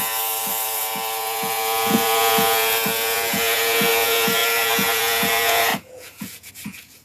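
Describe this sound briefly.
Aerosol spray hissing in one long steady burst onto a foil shaver's head, with a whistling tone on top.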